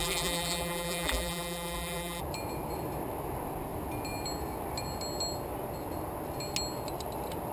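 Aluminium climbing carabiners clinking against each other as rope is clipped into a quickdraw, with a sharp metallic click about a second in and a few lighter clicks and brief ringing later.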